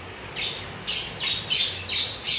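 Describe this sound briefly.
Alexandrine parakeets (Kashmiri parrots) squawking.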